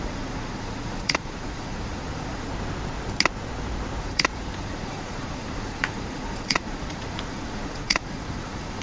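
Computer mouse clicking: six sharp clicks at irregular intervals, with a few fainter clicks between them, over a steady low hum.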